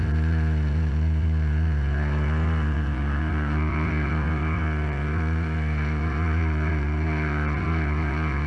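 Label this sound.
pressure washer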